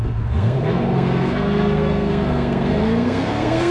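LS1 V8 of a swapped Nissan 240SX drift car heard from inside the caged cabin. The engine holds a low note, revs up about half a second in, steadies, then climbs again before easing off near the end.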